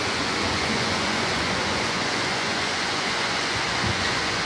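Very heavy downpour, a steady even hiss of rain.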